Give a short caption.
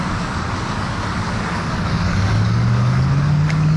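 Steady road traffic noise.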